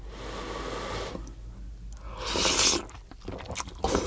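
Person slurping soup-soaked greens of chueotang (loach soup) off chopsticks: a long slurp, then a louder, hissing slurp about two and a half seconds in, followed by light chewing clicks.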